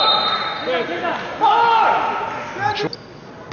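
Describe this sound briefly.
Basketball arena sound.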